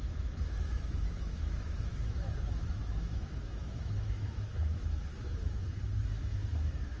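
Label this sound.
street traffic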